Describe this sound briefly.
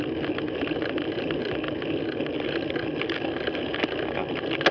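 Steady rush of wind and road noise on a handlebar-mounted action camera's microphone while a road bike rides at speed on tarmac.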